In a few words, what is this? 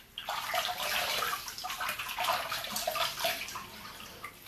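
water splashing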